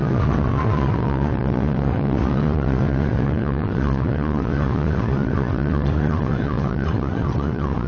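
Police car siren heard from inside the moving cruiser: a slow wail falling in pitch, switching about two seconds in to a fast yelp of rapid up-and-down sweeps, over loud road and engine noise.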